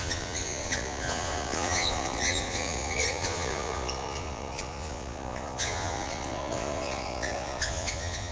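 Badminton rallies in a large echoing hall: sharp racket-on-shuttlecock hits at irregular intervals and short squeaks of shoes on the court floor, over a steady low hum and faint voices.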